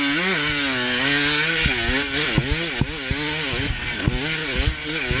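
Motocross bike engine revving up and dropping back again and again as the rider works the throttle through the corners. A steady rushing hiss of wind on the microphone runs over it.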